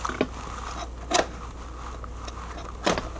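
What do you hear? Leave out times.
A cardboard mailing box being handled and opened: four sharp, separate crackles and knocks of cardboard and packing tape.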